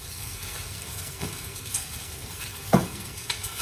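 Cooked glutinous rice sizzling in hot coconut oil in a frying pan as it is stirred, with a steady hiss. A utensil knocks against the pan twice, lightly about one and a half seconds in and louder about three seconds in.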